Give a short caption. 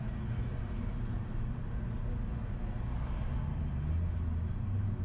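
CSX unit coal train: diesel locomotive engine running over steady rolling noise.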